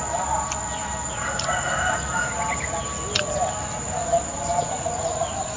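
A rooster crowing and chickens clucking, over a steady high-pitched whine, with a few sharp clicks.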